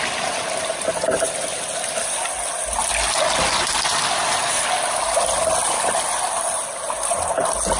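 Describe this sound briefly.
River water running and splashing steadily, with a few short knocks scattered through it.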